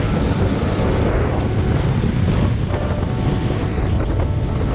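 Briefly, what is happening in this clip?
Arctic Cat snowmobile running at about 40 mph, its engine and track noise steady, with wind buffeting the microphone.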